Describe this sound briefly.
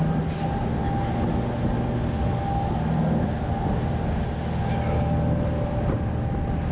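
Motorboat engine running steadily at speed, with a steady whine in its note, over the rush of the churning wake and wind buffeting the microphone.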